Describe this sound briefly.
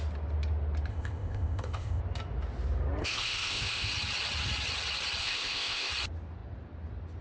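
Paint roller rubbing over the plywood hull in a few loud strokes.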